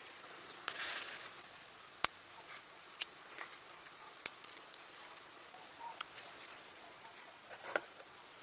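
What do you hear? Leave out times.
Lemongrass stalks and root slices cut with a large knife and dropped into water in a steel wok.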